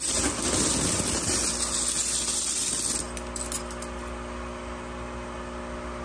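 Shredded aluminum can flakes clinking and rustling as a handful is dropped and sifted in a plastic tub. This stops about three seconds in, leaving a few small clicks and a faint steady hum.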